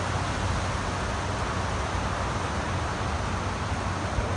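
Hurricane wind and rain: a steady rushing hiss with a low rumble underneath.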